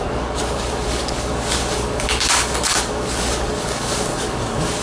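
Plastic bubble wrap being pulled off a boxed item, giving a few short crinkles about two and a half and three seconds in.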